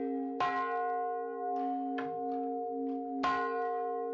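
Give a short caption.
Rope-swung church tower bell ringing, its clapper striking the bell several times, with a few strokes louder than the rest, and the tone ringing on steadily between strokes.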